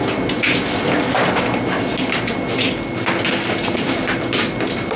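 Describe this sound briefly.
A cat scrabbling and pouncing on a fabric slipper on a tiled floor.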